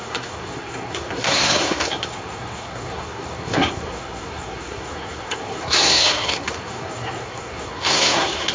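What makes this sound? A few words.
cordless drill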